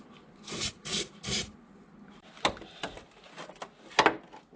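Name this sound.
spray can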